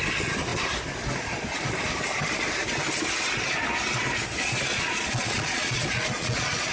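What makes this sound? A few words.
steam boiler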